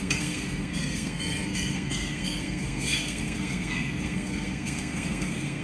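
Restaurant dining-room ambience: a steady low hum with light, repeated clinks of tableware.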